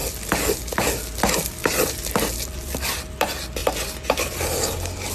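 A stirring paddle knocking against the side of a metal pot about twice a second as thick cassava-flour dough is beaten and stirred in it.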